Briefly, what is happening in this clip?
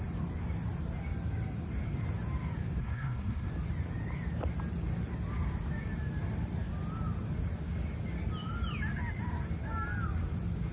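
Dusk insect chorus, a steady high-pitched shrill of crickets, with birds calling and chirping on and off over a low, steady background rumble.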